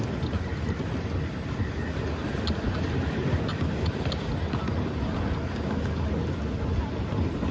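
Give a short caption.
Exmoor-built miniature steam locomotive running along the track, heard from just behind the footplate: a steady rumble and hiss from the loco and its wheels on the rails, with scattered light clicks.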